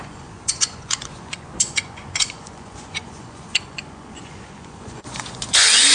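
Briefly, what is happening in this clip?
Scattered clicks and knocks of small metal engine parts being handled.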